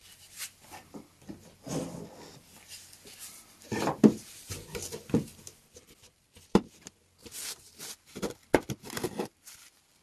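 Small steel blanks handled with gloved hands and set down on a wooden workbench: irregular knocks and scrapes with glove rustle between, the sharpest knock about halfway through.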